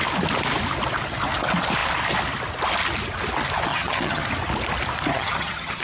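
Water splashing and sloshing from a swimmer's freestyle arm strokes and kick in a pool, an irregular run of small splashes.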